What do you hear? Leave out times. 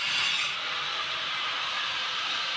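Corded angle grinder grinding the steel frame of a flower pot stand, a steady harsh grinding of wheel on metal.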